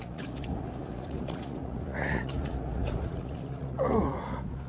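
A man breathing hard and grunting with effort as he hauls a heavy magnet catch up out of a river, with short clicks from the rope and handling and a steady low hum underneath.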